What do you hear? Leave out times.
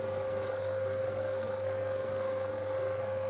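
Strong Simplex Millennium 35mm film projector running: a steady mechanical whir with a strong held tone over a low hum.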